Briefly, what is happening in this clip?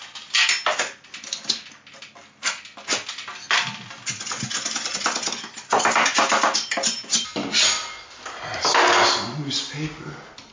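Putty knife and utility knife blades scraping and cutting loose torn paper and crumbled gypsum from a damaged drywall edge, in irregular scrapes and scratches with short pauses between them.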